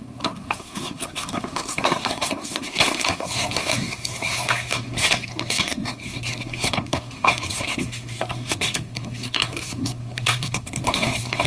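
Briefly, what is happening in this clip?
Sheet of origami paper being unfolded and creased by hand: irregular crisp crackles and rustles as the paper flexes and the folds are pressed down.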